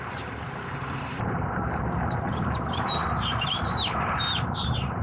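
A small songbird chirping: a quick run of short, high, falling chirps in the second half, over a steady low background rumble.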